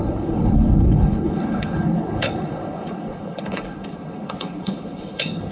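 Hands working a carbon fiber fender trim piece against a car's painted panel: a low rubbing and handling noise at first, then a run of sharp clicks and taps that comes faster, with the loudest click near the end.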